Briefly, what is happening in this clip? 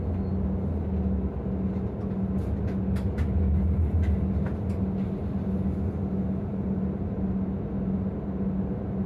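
Inside a Nissan Diesel ADG-RA273MAN city bus under way: the diesel engine and drivetrain drone steadily, with road noise and a few short rattles from the cabin fittings.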